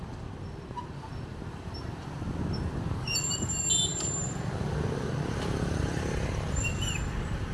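Street traffic, with motorbike and car engines passing close by. The rumble grows louder about two seconds in, and brief high chirps come near the middle and again near the end.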